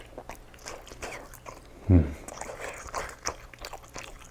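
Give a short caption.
Close-up eating sounds: biting and chewing pieces of pork belly, with scattered small clicks and smacks throughout.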